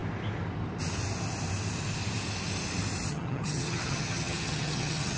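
Aerosol spray can of gloss clear coat hissing in two long passes, starting about half a second in, with a brief break in the middle where the nozzle is let go at the end of a pass.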